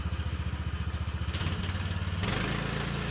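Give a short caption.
15 hp petrol engine of a Forestwest 26-inch bandsaw sawmill running steadily.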